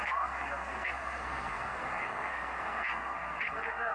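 Long-distance mediumwave AM reception of All India Radio on 1566 kHz: a weak news-reader's voice, too faint to make out, under steady hiss and static. Several crackles cut through, and the sound has the narrow, muffled band of AM radio.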